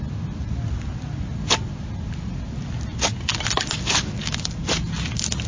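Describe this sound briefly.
Thick, soft butter-textured slime pressed and squeezed by hands, giving irregular sharp clicks and pops as air pockets burst.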